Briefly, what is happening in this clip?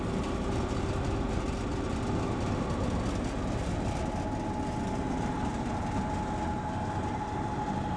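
Electric soybean and pea peeling machine running steadily.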